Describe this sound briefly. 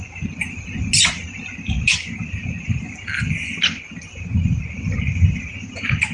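A baby suckling at the breast.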